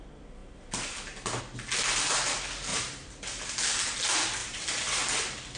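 Foil trading-card pack wrapper crinkling as it is torn open and crumpled by hand, in an uneven run of rustles starting about a second in.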